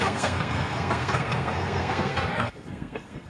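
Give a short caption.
A narrow-gauge train carriage running along the track, a loud, steady rumble heard from inside the carriage.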